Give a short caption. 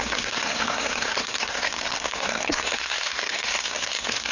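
Rain pattering close by, a steady hiss of noise dotted with many sharp drop ticks.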